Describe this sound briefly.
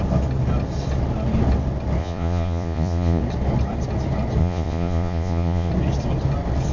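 Steady in-cab road and engine noise of a vehicle driving at motorway speed.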